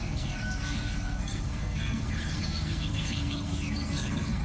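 Small birds chirping and calling over a low, steady outdoor rumble.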